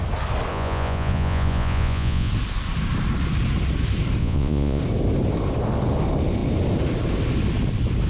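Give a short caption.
Wind buffeting the microphone during a downhill ski run, with the hiss of skis sliding over snow.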